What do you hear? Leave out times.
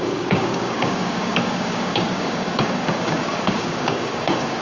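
Footsteps on deck boards and stairs.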